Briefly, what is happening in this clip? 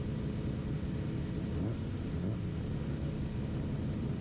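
A Jaguar XJS racing car's V12 engine running hard on track, heard from a camera on the car, its revs rising and falling through the laps.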